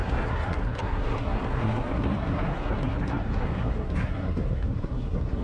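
Wind buffeting the action camera's microphone as a mountain bike accelerates off the start line, with knobby tyres rolling over grass and gravel. A few short knocks and rattles from the bike.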